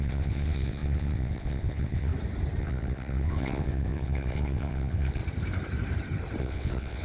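Freight train of covered boxcars rolling slowly past, a steady low rumble of steel wheels on the rails, with a couple of louder knocks, one about halfway and one near the end.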